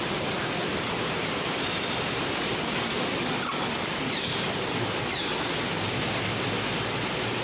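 Steady outdoor background hiss with a faint click about three and a half seconds in and a couple of faint, brief high chirps near the middle.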